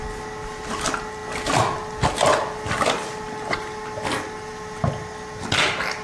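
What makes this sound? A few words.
clicks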